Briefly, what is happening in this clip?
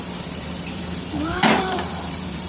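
Plastic wrestling action figures knocking against each other and the plastic toy ring.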